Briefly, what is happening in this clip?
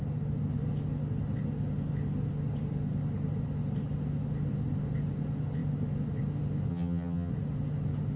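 Glass beadmaking bench torch burning steadily with a low, even rumble while glass is melted in the flame.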